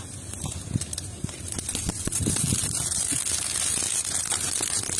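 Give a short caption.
Wood fire of dry sticks and twigs crackling and popping inside a clay tandoor.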